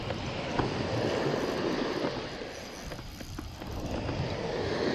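Spinning reel being cranked steadily as a hooked fish is reeled in, its gears whirring, over surf washing up the beach and wind on the microphone.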